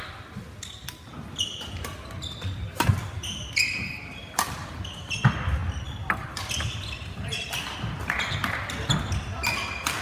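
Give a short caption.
Badminton rally in a sports hall: many sharp clicks of rackets striking the shuttlecock, with short high-pitched squeaks of court shoes on the floor as the players move, in the echo of a large hall.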